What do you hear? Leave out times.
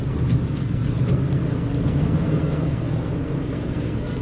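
An engine running steadily.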